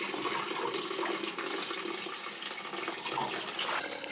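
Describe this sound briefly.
Water running steadily from a dispenser spout into a plastic jug.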